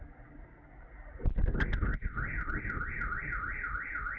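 A sudden loud bang, likely a distant explosion's blast, about one and a half seconds in, and right after it a car alarm starts wailing, its pitch sweeping up and down about three times a second.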